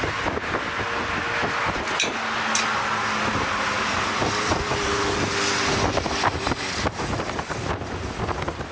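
Strong gusty wind buffeting the microphone, with the faint steady engine noise of a twin-jet airliner coming in to land beneath it.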